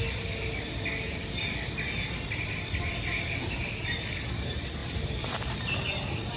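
Outdoor ambience: insects and birds chirping over a steady low rumble, with a few faint clicks near the end.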